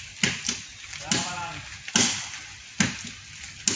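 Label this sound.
axe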